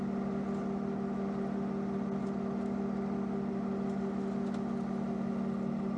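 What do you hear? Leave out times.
Zero-turn riding mower's engine running at a steady speed while mowing, a constant drone with a few faint ticks now and then.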